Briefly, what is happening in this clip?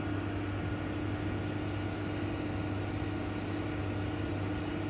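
Continuous flight auger piling rig running steadily: a steady machine hum with several held tones and no hammer blows.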